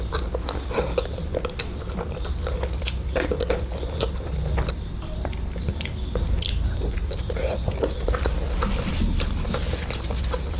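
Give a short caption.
Close-up chewing and biting of whole boiled eggs coated in red chili sauce, with a steady run of small sharp mouth clicks and smacks.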